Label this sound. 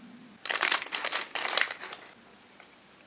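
sachet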